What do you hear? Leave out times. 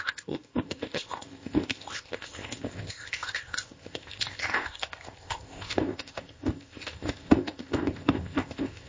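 Close-miked biting and chewing of fresh fruit.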